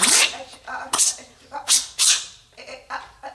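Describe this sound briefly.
Improvising human voices making wordless sounds: a string of short breathy hisses and puffs.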